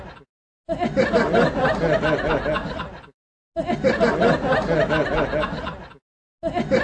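A burst of human laughter, snickering and chuckling, about two and a half seconds long, repeated back to back with short dead-silent gaps between repeats.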